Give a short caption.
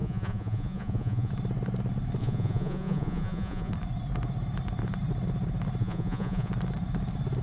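2007 Yamaha Vixion's 150 cc single-cylinder engine running at low speed in the lower gears.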